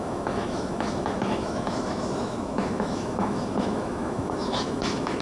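Chalk writing on a chalkboard: faint, irregular taps and short scratches as the chalk strikes and drags across the board.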